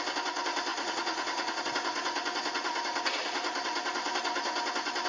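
1997 Mercedes-Benz SL500's V8 engine turning over with a rapid, even chugging rhythm, just beginning to take fuel from a newly replaced fuel pump.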